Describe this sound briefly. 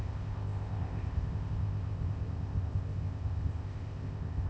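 Car driving at highway speed: wind rushing in through an open side window over a steady low rumble of tyres and engine.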